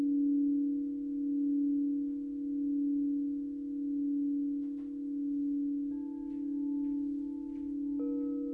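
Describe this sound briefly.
Quartz crystal singing bowls ringing together in long, overlapping low tones that waver in a slow pulse.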